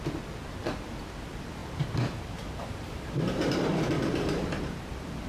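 Heavy O gauge model diesel locomotives being handled on a track panel: a few light clicks, a sharp knock a little over one and a half seconds in, then a couple of seconds of scraping rumble.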